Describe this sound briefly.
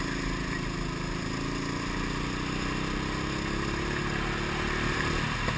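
Kart engine heard from the onboard camera, revving up in rising sweeps as the kart accelerates.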